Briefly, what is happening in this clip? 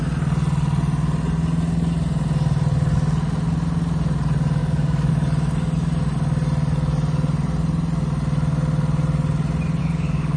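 An engine running steadily at an even speed, a constant low drone that doesn't change in pace.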